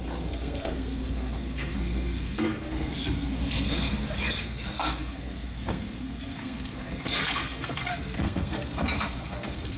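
Eggs and bacon sizzling on a short-order griddle and in small skillets, under a steady low hum, with scattered clinks and knocks of pans, plates and utensils, the sharpest about two seconds in and about seven seconds in.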